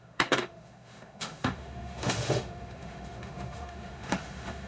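Tools being handled and set down on a workbench: a few sharp clicks and knocks, with a longer rustle about halfway through, as a screwdriver is put down and a multimeter is fetched.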